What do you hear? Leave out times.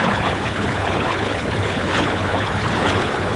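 A steady rushing noise with no rhythm or tone in it.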